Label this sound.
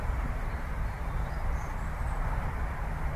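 outdoor ambience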